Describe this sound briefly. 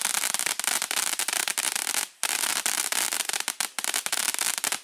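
13-inch conic firework fountain spraying silver sparks with red, green and blue crackling stars: a loud, dense crackle of countless rapid pops that starts abruptly.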